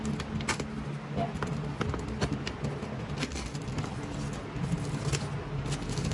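Clear plastic shrink-wrap crinkling and crackling as it is peeled off a cardboard box, with scattered light clicks and rustles.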